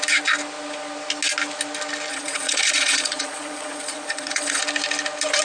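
A small screwdriver driving screws through metal mounting brackets into a 2.5-inch SSD: bunches of quick metallic clicks and scrapes, four times, over a faint steady hum.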